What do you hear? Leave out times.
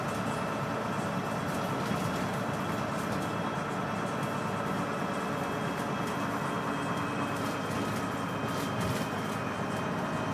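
Bristol VRT double-decker bus heard from inside the lower deck while driving.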